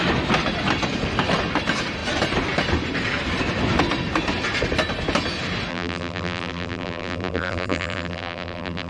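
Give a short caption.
Freight train cars (tank cars and covered hoppers) rolling past, their wheels clicking over rail joints in a busy clickety-clack over a steady rumble.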